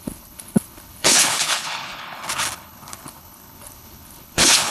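Two rifle shots from an AK-pattern rifle fitted with a ported SLR Rifle Works Synergy muzzle brake, fired about three seconds apart. Each crack is followed by an echo that rolls off over about a second.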